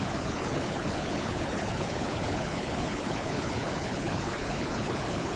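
Floodwater rushing across pavement and pouring over a wall edge in a torrent: a loud, steady rushing noise that cuts off abruptly near the end.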